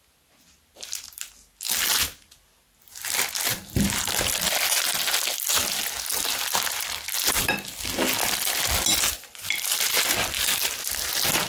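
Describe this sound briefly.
Foam-bead slime being squeezed and kneaded by hand, crunchy crackling with many sharp pops as the beads are pressed.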